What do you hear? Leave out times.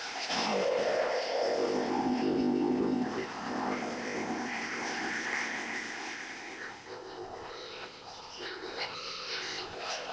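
Pigs vocalizing while a hose sprays water over them and the concrete floor, the water hissing and splattering.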